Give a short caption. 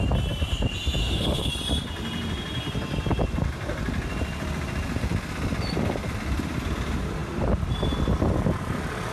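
Busy street traffic: running rickshaw and motor-vehicle engines with a constant heavy rumble and knocks, at a loud, steady level.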